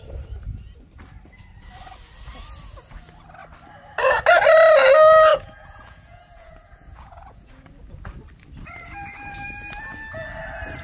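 A rooster crows once, loud, about four seconds in, for a little over a second. Fainter calls from other fowl follow near the end.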